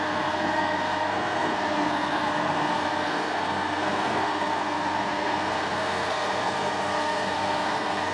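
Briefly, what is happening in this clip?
Engine and hydraulics of a floating excavator running steadily with several held tones, while it digs in the water and dumps its bucket into a steel container.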